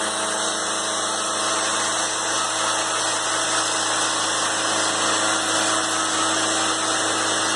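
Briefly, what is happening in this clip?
Wood-Mizer band sawmill running steadily as its sawhead travels along the boards, edging them.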